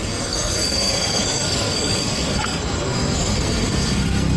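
Steady low rumbling outdoor noise with a faint high whine, swelling slightly near the end.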